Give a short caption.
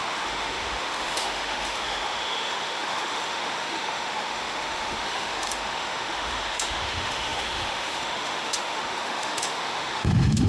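Hand pruning shears snipping dry bougainvillea twigs.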